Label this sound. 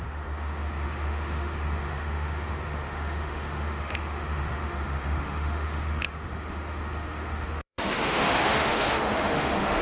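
train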